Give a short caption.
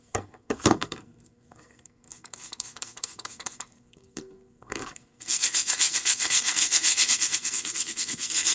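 Stiff scrub brush scrubbing a vintage pipe wrench's parts in a bucket of cleaning solution with rapid back-and-forth strokes, scraping off old grease and grime. The scrubbing comes in three long spells, with brief pauses of small knocks and splashes between them.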